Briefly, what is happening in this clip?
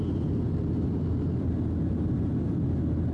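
Boeing 737 jet airliner's engines at takeoff power, heard from inside the cabin during the takeoff and climb-out.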